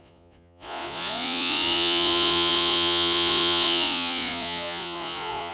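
LinsnField 12V 150W handheld car vacuum cleaner switched on with a click about a second in. Its motor whine climbs quickly to speed over a loud rush of air and holds steady for about two seconds. It then falls in pitch as the motor spins down.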